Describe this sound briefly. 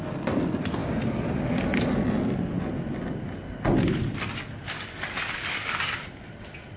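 Excess strip of vinyl wrap being peeled off an airplane's painted side and bunched up by hand.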